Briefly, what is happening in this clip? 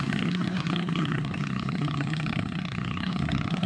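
A 1983 Yardman (MTD) garden tractor's engine running steadily while the tractor drives across grass, heard close from the seat.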